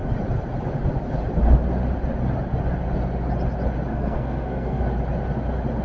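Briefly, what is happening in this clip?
GWR Hitachi Intercity Express Train's underfloor diesel engines running at the platform as a steady deep drone.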